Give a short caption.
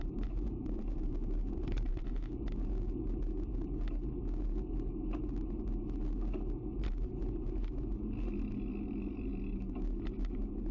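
Steady, loud wind rumble on the microphone of a camera riding along on a bicycle, with frequent small clicks throughout.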